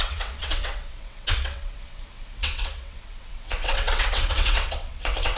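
Computer keyboard typing, in several short runs of quick keystrokes with brief pauses between them.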